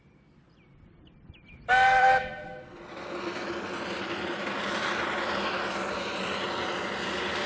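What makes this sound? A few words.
steam locomotive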